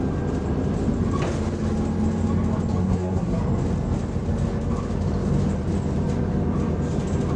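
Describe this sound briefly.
Engine and radiator cooling fan of Go-Ahead London bus E266 running, heard from inside the passenger saloon while the bus is moving: a steady drone with a thin high whine.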